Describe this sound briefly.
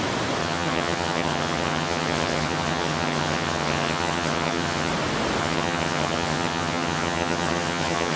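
River rapids in high water rushing over rocks: a steady rush of churning whitewater.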